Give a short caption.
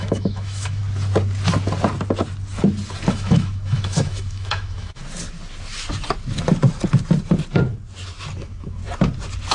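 Hard plastic engine air filter housing being handled and fitted back over the engine: an irregular run of clicks, knocks and scraping of plastic on plastic.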